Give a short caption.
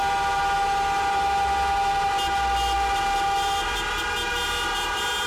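A protest convoy's car horns honking all at once: many horns of different pitches sounding together in a continuous, overlapping din.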